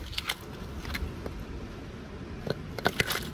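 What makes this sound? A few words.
rocks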